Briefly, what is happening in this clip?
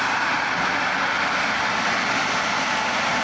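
Airbus A320-211 airliner's CFM56 turbofan engines heard from afar as it comes in on final approach.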